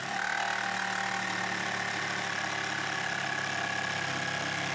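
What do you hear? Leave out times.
Electric jigsaw cutting through plywood.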